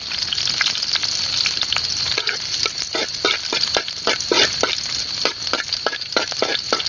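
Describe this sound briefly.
A metal spatula scrapes and clicks rapidly against a wok as chopped garlic and chilli fry in oil with a light sizzle.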